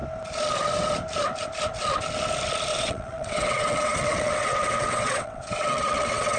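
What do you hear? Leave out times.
A turning tool cutting a large wooden blank spinning on an electric wood lathe: a rough scraping rasp of steel on wood, over the lathe's steady whine.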